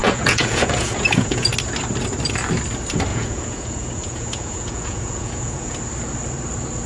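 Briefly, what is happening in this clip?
Crickets chirring in a steady, continuous high drone on a summer evening.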